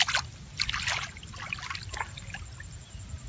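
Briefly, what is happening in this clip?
Shallow water splashing and trickling in several short bursts as a person moves through it and works by hand, over a steady low rumble.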